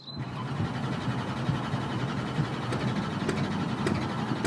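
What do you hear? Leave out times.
A few short, high bird chirps.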